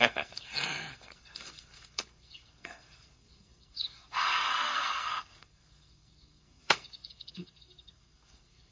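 Paper rustling and handling, then a long breathy blow lasting about a second, as onto a seal, and a single sharp knock about seven seconds in as the seal is pressed down onto the paper.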